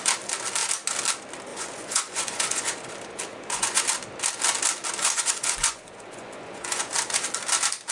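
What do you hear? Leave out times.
Rubik's cube being turned fast: rapid plastic clicking in bursts with short pauses between.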